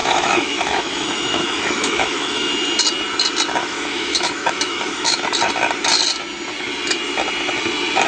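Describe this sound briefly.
Electric hand mixer running steadily, its beaters shredding cooked chicken thighs in a pressure cooker's inner pot. A steady motor whine, with frequent irregular clicks and knocks of the beaters against the pot.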